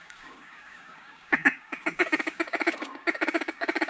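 Waterfowl calling: after a quiet start, a fast run of short honking, quacking calls begins a little under one and a half seconds in and keeps going.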